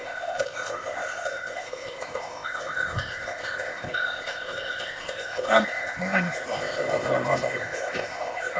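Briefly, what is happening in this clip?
Livestock bells on a passing herd of cattle, clanking and ringing steadily.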